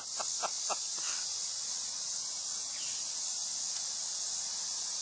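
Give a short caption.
Steady, high-pitched buzz of an insect chorus.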